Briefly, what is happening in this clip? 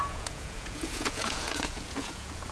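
Dry twigs and bricks being handled at a small kindling fire.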